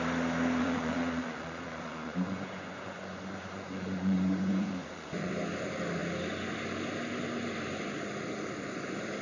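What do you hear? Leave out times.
Off-road 4x4 engines revving and labouring as the vehicles push through a muddy, flooded track, with water and mud splashing around the wheels.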